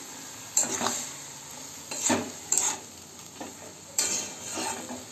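Flat steel spatula scraping and stirring chopped banana flower and potatoes in a metal kadai, a sharp scrape every second or so, over a steady sizzle of frying in oil.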